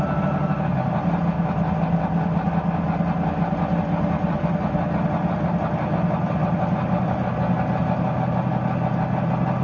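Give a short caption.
Volvo B9TL double-decker bus's six-cylinder diesel engine running loud and steady as the bus drives off, heard inside the passenger saloon.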